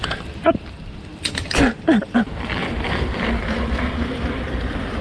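A few short clicks and squeaks in the first two seconds, then a steady rush of wind on the camera microphone and a low rumble of bicycle tyres rolling over a paved path.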